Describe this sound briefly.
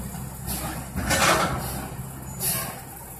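Front-loading garbage truck's diesel engine running as it manoeuvres, with scattered clanks.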